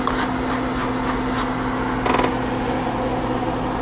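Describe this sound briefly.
Steady mechanical hum of running workbench equipment with a fan-like whir.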